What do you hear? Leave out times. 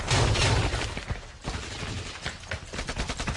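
Gunfire.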